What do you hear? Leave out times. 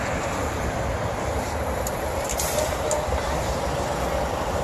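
Dense roundabout traffic heard from the open top deck of a tour bus: a steady rumble of engines and road noise.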